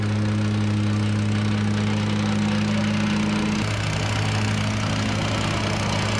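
Gas-engine vibratory plate compactor running at working speed as it packs the sand and gravel base, a loud, steady hum. Its tone shifts a little about halfway through.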